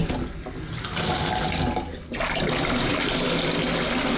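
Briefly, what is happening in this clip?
Water running from a quarter-turn kitchen tap into a stainless steel sink and a plastic washing-up bowl: the first flow after the supply valves are reopened on freshly replaced tap valves.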